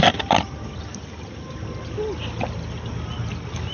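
Caught snakehead fish flapping in a shallow white plastic basin with a little water: a few sharp slaps and splashes in the first half second, then a quiet background.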